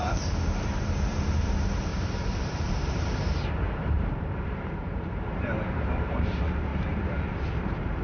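Steady road and engine rumble inside a moving Dodge minivan's cabin, with a high hiss that drops away about three and a half seconds in.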